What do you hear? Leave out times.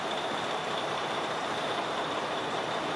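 Diesel engine of a 2014 Freightliner Cascadia 113 truck idling steadily, with a steady high whine over the running sound.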